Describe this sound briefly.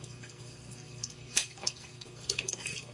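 Sharp metallic clicks from a caulking gun being handled and worked.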